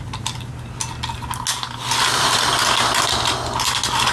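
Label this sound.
plastic toy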